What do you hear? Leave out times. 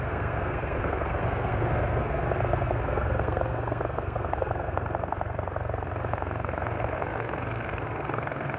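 Bell 412EP twin-turbine helicopter flying low and close. Its four-blade main rotor chops steadily over the hum of the turbines.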